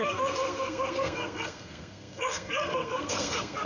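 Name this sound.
dog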